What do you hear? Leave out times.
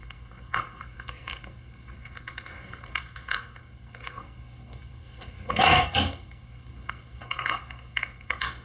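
Scattered plastic clicks, scrapes and knocks of a ceiling smoke alarm being twisted and pried at its mounting base, partly with a thin metal tool.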